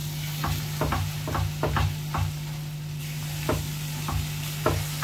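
Ground onion-tomato masala paste frying in hot oil in a nonstick kadhai, with a faint sizzle, while a spatula stirs it and scrapes and taps the pan about twice a second.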